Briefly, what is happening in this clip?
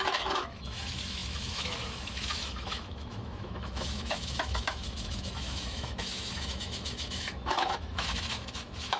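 Stainless steel plates clinking and clattering against each other as they are scrubbed and handled at a sink.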